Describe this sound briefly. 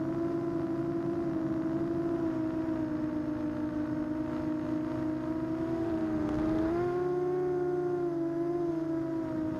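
ZMR250 racing quadcopter's four motors and propellers whining steadily as heard from the onboard camera.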